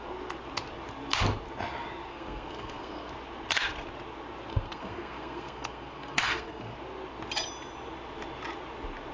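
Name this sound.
fume extractor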